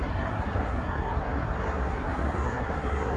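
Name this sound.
slingshot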